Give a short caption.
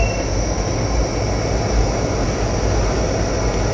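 Steady rushing background noise.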